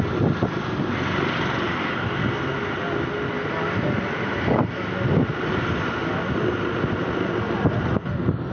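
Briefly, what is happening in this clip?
Steady road and engine noise heard from inside a moving car.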